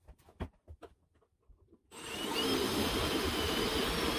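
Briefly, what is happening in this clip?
Light knocks and handling.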